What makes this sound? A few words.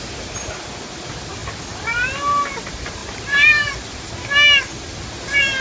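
cat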